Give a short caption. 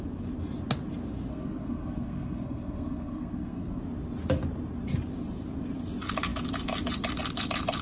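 Making coleslaw dressing by hand in a ceramic bowl: spoon and container clicks.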